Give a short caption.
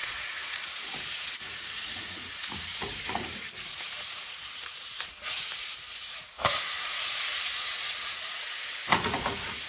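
Whole trout frying in butter with diced onions in a nonstick pan: a steady sizzle with a few short knocks and scrapes of a spatula against the pan.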